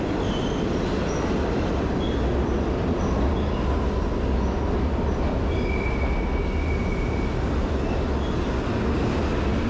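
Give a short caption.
New York City subway trains in an underground station: a continuous rumble of wheels on track.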